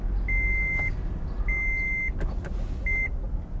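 Toyota Prius's in-cabin warning chime beeping: a single high tone, each beep a little over half a second long, repeating about once every 1.2 seconds, the last beep cut short near the end.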